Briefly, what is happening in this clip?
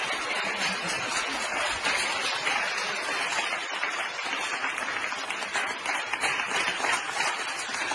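Steady applause from a group of hospital staff clapping, a dense crackle of many hands that carries on without a break.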